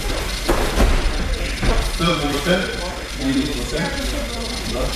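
Sparring on judo tatami: bare feet shuffling, judogi cloth rustling and scattered soft thumps of bodies on the mats, with low rumbling. Indistinct talk comes in briefly near the middle.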